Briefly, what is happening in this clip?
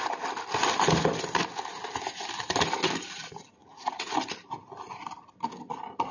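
Toy packaging and tissue paper rustling and crinkling as blind bags are pulled out of the wrapping.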